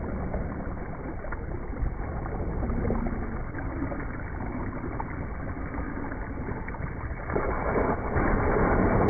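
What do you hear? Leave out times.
Slowed-down water from a slip-and-slide's sprinkler hose, a low, muffled spray.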